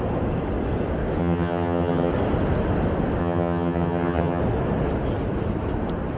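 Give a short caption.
Steady rush of city street traffic heard from a moving bicycle, mixed with wind noise on the microphone.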